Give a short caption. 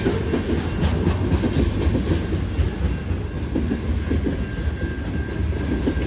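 Freight cars of a long mixed freight train rolling steadily past: a continuous low rumble of steel wheels on rail, with rapid clatter as the wheels cross the rail joints.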